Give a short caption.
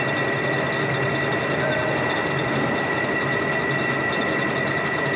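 Metal-turning centre lathe running with its chuck spinning, a steady mechanical whine with a constant high tone over a low hum, as a metal bar is turned.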